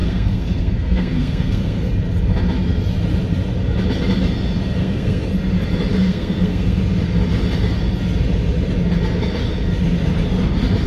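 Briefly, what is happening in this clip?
Union Pacific double-stack intermodal freight cars rolling past at speed: the steel wheels on the rails make a steady, unbroken rumble.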